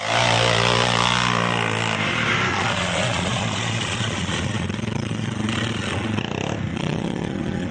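Quad-bike (ATV) engine revving hard as the quad ploughs through a water crossing, with water splashing, then engines running steadily. There is a brief dropout at the very start.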